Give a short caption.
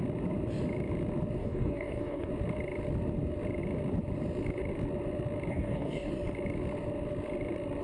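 Steady rush of wind and road noise on the microphone of a camera mounted on a moving bicycle at racing speed, with a constant low hum underneath.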